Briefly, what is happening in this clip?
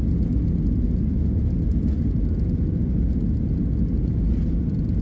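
Boeing 737 airliner's jet engines and rolling airframe heard from inside the cabin over the wing: a steady, loud low rumble as the plane moves along the runway.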